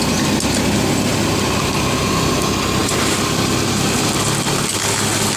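Steady low hum of a running engine in the background, with a few faint light clicks.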